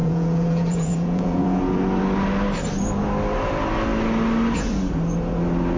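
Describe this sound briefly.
Mitsubishi Lancer Evolution's turbocharged four-cylinder engine, heard inside a stripped, caged cabin, revving hard and falling back at each gear change, with a short sharp hiss at several of the shifts.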